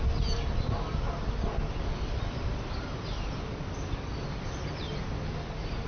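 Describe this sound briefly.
Park ambience: small birds giving scattered short, high chirps over a steady low background noise.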